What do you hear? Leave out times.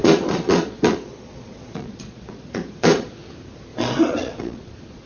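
A few light knocks and taps as a framed wall clock is handled and settled against the wall.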